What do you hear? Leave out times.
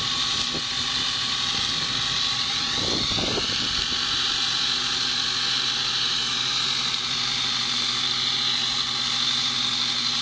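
Ursus 914 tractor's four-cylinder diesel engine running steadily as it pulls a slurry tanker spreading liquid manure, with a steady hiss of slurry spraying from the tanker's rear.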